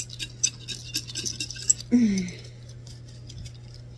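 A small glass jar holding paper alphabet slips, shaken hard by hand: a quick run of clicking rattles, about four or five a second, that stops about two seconds in.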